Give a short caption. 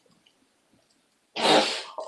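A girl chewing a mouthful of honey bun.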